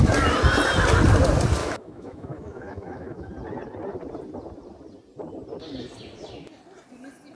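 Wind buffeting the microphone in gusts, with a few short bird chirps, cut off abruptly about one and a half seconds in; then faint outdoor background.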